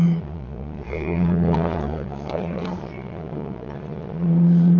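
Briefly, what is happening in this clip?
Jeep engine running as it drives a rough dirt trail, its note gliding up and down with the throttle a few times and holding steady in long stretches, with scattered knocks and rattles.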